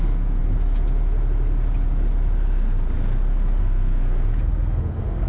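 A cement mixer truck's diesel engine running steadily with a deep, continuous low hum, a couple of faint clicks in the first second.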